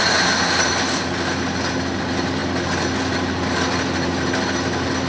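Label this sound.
drill press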